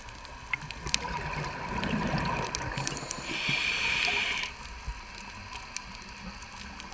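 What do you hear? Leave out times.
Scuba diver breathing through a regulator underwater.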